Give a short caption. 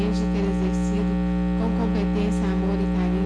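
Loud, steady electrical mains hum with many steady overtones in the audio feed. A voice reading aloud wavers faintly underneath it.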